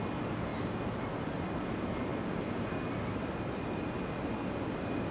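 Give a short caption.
Steady machinery noise from a distant heavy-industry plant: a continuous, even din with a thin, steady high whine and a low hum running through it.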